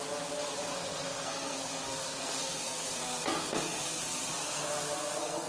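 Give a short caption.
Potatoes, tomatoes and green chilli paste sizzling in a pot.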